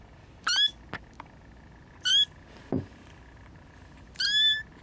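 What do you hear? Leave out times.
Siamese kitten mewing.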